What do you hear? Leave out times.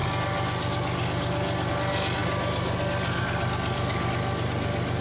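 GE ES44AC diesel-electric locomotive's four-stroke GEVO V12 prime mover running under load as it hauls a freight train past, a steady deep engine drone with many overtones, over the rumble of the train's wheels on the rails.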